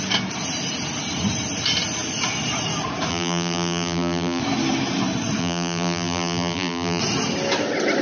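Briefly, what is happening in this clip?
Steady workshop hiss.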